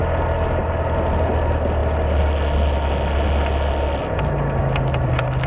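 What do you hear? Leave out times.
A side-by-side UTV's engine running while driving a dirt trail.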